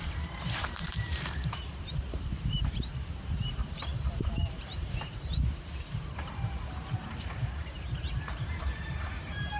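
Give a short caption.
Rural field ambience: a steady high-pitched insect buzz, with scattered short bird chirps and calls throughout. Underneath runs a low rumble of wind and handling on the phone's microphone.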